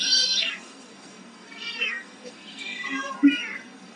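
Kitten meowing repeatedly: four short, high meows, each rising then falling in pitch, the last two close together near the end.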